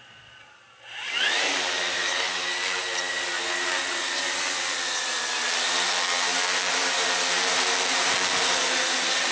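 Tarot X6 hexacopter's six brushless motors with 18-inch propellers spooling up from a faint idle about a second in, the whine rising fast in pitch and loudness as it lifts off. It then holds a steady, loud, high whine with propeller drone as it hovers.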